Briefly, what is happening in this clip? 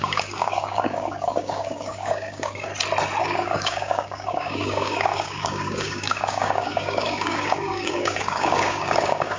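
Close-miked eating sounds: wet chewing and lip-smacking of fried chicken and rice eaten by hand, with a paper food box crinkling as it is handled. A steady low hum runs underneath.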